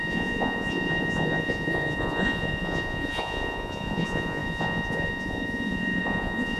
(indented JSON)
{
  "title": "Ghent, Belgium - Sint-Baafs organ tuning Tuesday 30 June 2015",
  "date": "2015-06-30 13:32:00",
  "description": "walking into St. Baafskathedraal while the big organ is being tuned. listening to small snippets of conversation in various languages. then walking out.",
  "latitude": "51.05",
  "longitude": "3.73",
  "altitude": "17",
  "timezone": "Europe/Brussels"
}